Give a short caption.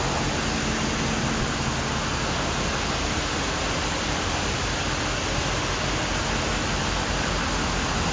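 Ford F-550's Power Stroke V8 turbo-diesel idling quietly, "like a whisper".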